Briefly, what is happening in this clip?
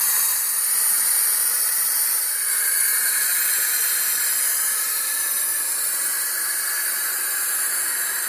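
Air rushing out of four tires at once through the open valve of a homemade four-tire deflation hose manifold, airing them down from about 30 psi: a steady, loud hiss that slowly fades.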